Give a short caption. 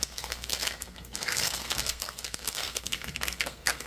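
Plastic-film-covered diamond painting canvas crinkling and crackling as it is flattened and smoothed out by hand.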